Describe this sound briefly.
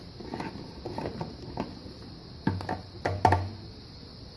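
Plastic clicks and light knocks as a garden pump sprayer's screw-on pump top is worked loose and lifted off.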